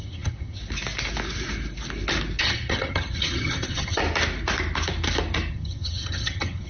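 A deck of tarot cards being shuffled by hand: a quiet, irregular run of card flicks and snaps that starts about half a second in.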